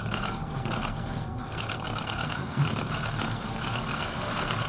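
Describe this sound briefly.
Many press cameras firing their shutters at once, a dense, continuous rattle of rapid clicks over the low murmur of a crowded room.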